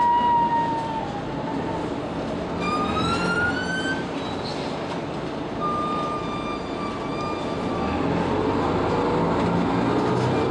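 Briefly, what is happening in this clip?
Mercedes-Benz Citaro G C2 articulated city bus idling while standing.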